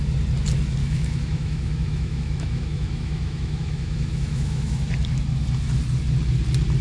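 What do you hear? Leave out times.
Steady low rumble, with a few faint clicks over it.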